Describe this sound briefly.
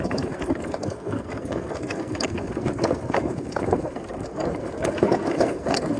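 Steady rumbling noise of riding over a rough track, a mix of wind on the microphone and wheels.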